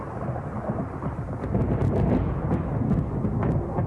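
Thunderstorm: a continuous low rumble of thunder with rain, starting abruptly.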